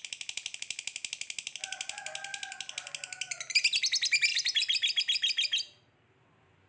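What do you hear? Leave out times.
Lovebird giving its long, rapid, unbroken chattering trill (the 'ngekek panjang' prized by Indonesian keepers), kept up for most of the time.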